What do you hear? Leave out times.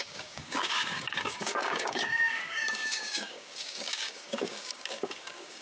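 Chickens clucking in a run of short bursts.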